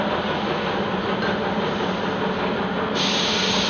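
Paint spray booth's air system running with a steady low rumble and hum. About three seconds in, a steady broad hiss starts up.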